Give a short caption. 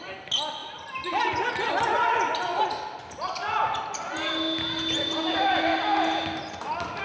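Basketball game in a large sports hall.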